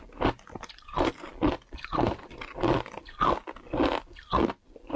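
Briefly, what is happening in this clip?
Hard ice chunks dusted with matcha powder being bitten and chewed, picked up close by a clip-on microphone.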